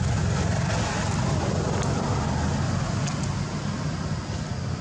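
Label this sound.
ambient noise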